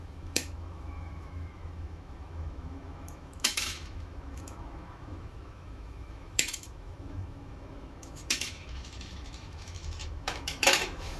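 Restored end-cutting nippers snipping through metal wire: about five sharp snaps spaced a couple of seconds apart, with a louder clatter of several clicks near the end.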